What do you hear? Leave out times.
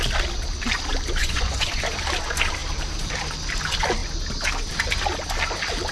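Balam 245 jointed swimbait being reeled across the surface, its wake splashing and trickling in quick irregular bursts.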